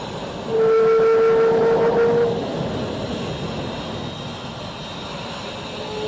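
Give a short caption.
F-22 Raptor's twin Pratt & Whitney F119 turbofan engines running at taxi power, a continuous loud jet rumble and whine.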